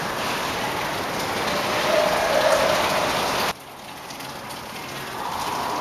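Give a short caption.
Indoor hall ambience.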